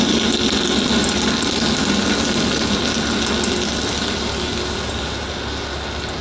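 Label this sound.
quench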